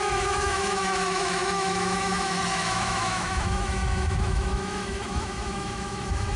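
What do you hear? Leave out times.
DJI Mavic Air quadcopter's propellers buzzing in flight: a steady whine of several even tones that grows gradually fainter.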